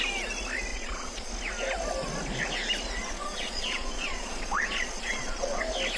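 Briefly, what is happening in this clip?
Evening bush chorus at a waterhole: a steady high insect trill under many short chirps, clicks and brief falling calls from small animals.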